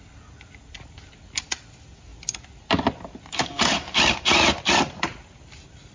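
Milwaukee cordless ratchet run in several short bursts about halfway through, backing out a 10 mm bolt, with one more short burst near the end.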